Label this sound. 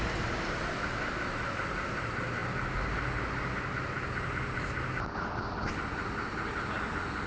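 vehicle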